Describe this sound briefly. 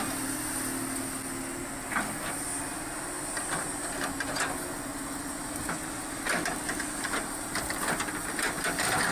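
Heavy machinery engine running steadily while an excavator's grapple handles logs onto a logging truck, with wooden knocks and thumps as the logs are moved and settle.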